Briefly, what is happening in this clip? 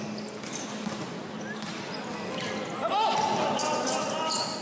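Indoor basketball game in a large echoing hall: players shouting and calling to each other, and the ball bouncing on the wooden floor.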